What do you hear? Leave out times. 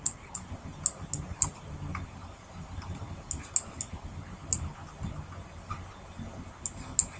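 Sharp clicks at a computer desk in quick runs of two to four, with faint irregular ticking between the runs.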